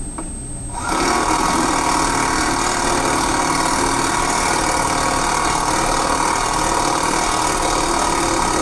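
Cordless impact driver running steadily, starting a little under a second in, as it drives a self-tapping hex bolt through a steel shock mounting bracket into the trailer frame.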